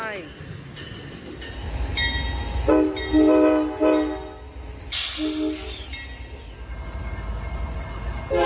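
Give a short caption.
Passenger train horns sounded in a long string of blasts, a railfan horn show, from several trains in turn.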